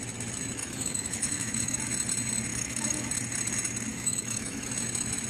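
Homemade magnetic stirrer running: three small ball magnets, spun by a magnet on a computer CPU fan, rattle steadily against the bottom of a glass of water over the fan's low hum.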